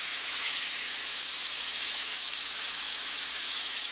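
Ground meat sizzling steadily on a George Foreman electric grill.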